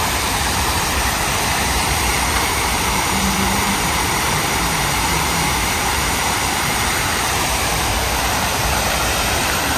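Steady rush of a large fountain's water jets splashing into its basin, with a low rumble underneath.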